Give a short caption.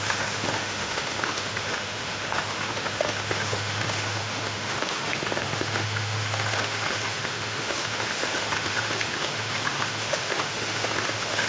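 A herd of feral hogs feeding at a feeder: a dense, rain-like patter of small crunches and crackles from chewing and hooves in dry leaves, over a low steady hum.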